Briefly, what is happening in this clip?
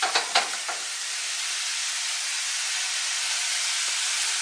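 Steady sizzle of food frying in hot oil, with a wooden spoon clacking and scraping against the pans as ground beef is broken up and zucchini noodles are stirred.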